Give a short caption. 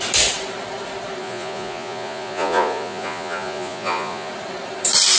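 MIG welder striking a tack weld on a steel lug.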